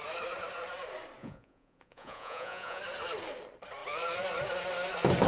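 Small electric motor of a homemade cardboard RC car whining in spurts, its pitch sliding up and down as it drives and stops. It cuts out twice briefly, and a louder, noisier burst comes near the end.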